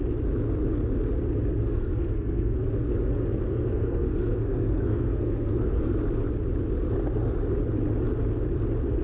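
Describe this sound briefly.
Wind rushing over the microphone of a camera on a road bicycle's handlebars at racing speed, mixed with the hum of the tyres on asphalt. Loud and steady throughout.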